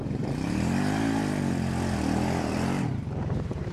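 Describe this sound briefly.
ATV engines running.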